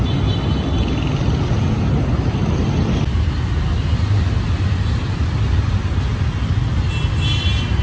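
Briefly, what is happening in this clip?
Steady noise of city road traffic, strongest at the low end, with a few faint short high chirps here and there.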